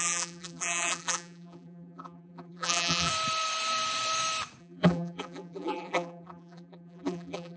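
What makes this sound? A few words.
cordless drill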